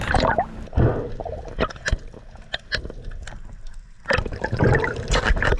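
Underwater sound at a diver's camera: scattered sharp clicks and knocks in the water, with a louder spell of gurgling about four seconds in that lasts until near the end.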